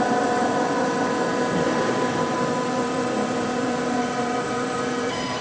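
CNC router's axis motors running as the machine drives to its home position: a steady mechanical whine with several held tones, ending in a small click.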